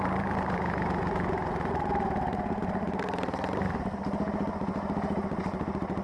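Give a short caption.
2002 Yamaha YZ426F's 426cc four-stroke single-cylinder engine, heard from on the bike, revving up and down through the gears.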